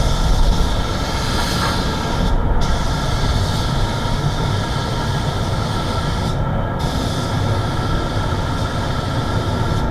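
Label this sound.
spray gun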